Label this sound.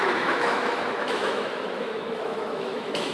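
table tennis ball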